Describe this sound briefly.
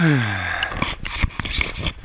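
Crunching and scraping in packed snow on a bridge deck, with many irregular clicks and knocks.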